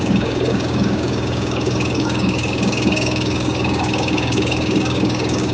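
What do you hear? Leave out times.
Small stationary diesel engine running steadily at an even speed, driving a corn husker-sheller.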